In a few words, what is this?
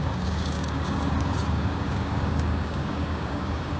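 ambient noise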